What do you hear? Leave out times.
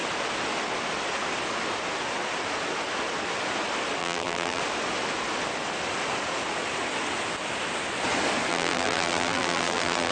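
Loud, steady rush of water from the Iguaçu Falls waterfalls and their churning rapids.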